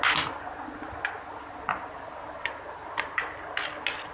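Plastic back cover of a Micromax A107 phone being pried off with a fingernail, its snap clips releasing in a series of sharp clicks, the loudest two close together near the start.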